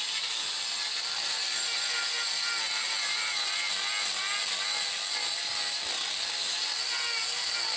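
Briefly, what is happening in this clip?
Corded angle grinder cutting and grinding into a rough block.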